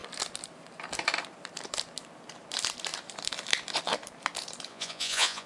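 Foil booster-pack wrapper crinkling as it is handled, in irregular crackles that grow denser about halfway through and again near the end.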